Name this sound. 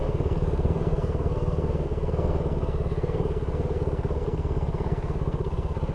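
motorcycle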